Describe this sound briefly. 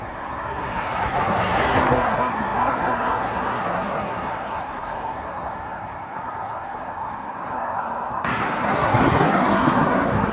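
Road traffic going by on a two-lane road.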